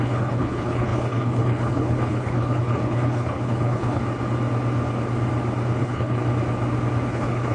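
Steady low mechanical hum with a thin high whine and a soft hiss, unchanging throughout; one short click near the end.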